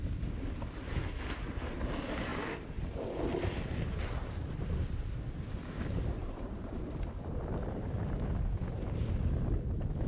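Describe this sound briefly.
Wind rushing over the microphone of a snowboarder's camera while riding downhill.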